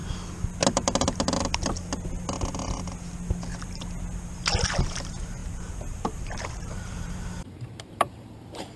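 Rustling and clicking of handling noise in a canoe as a just-caught largemouth bass is released, with a sharp knock about four and a half seconds in. Near the end the background drops quieter, with a few light ticks.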